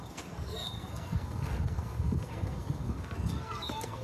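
Stroller wheels rolling over a crushed-gravel path: a low rumble with irregular knocks, louder in the middle.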